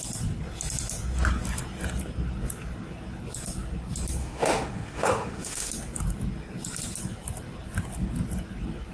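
Computer keyboard typing in short bursts of key clicks with pauses between them. Two short falling sounds come around the middle.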